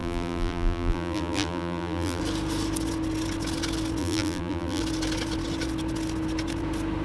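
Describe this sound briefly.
Laguna 18|36 wood lathe running steadily with a laburnum vase turning on it.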